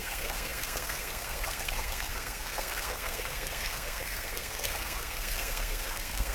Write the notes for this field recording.
A small river flowing, called the Gambon.